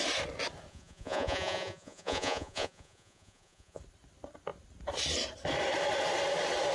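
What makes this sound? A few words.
handling noise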